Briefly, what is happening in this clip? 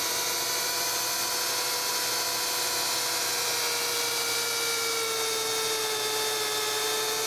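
Two power drills driving hole saws (the Lenox Speed Slot and the previous-generation Lenox) cut side by side down through 2x lumber, a steady drill-motor whine under load that wavers slightly in pitch.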